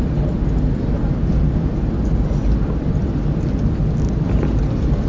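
Steady low background rumble of room noise, with a few faint clicks near the end.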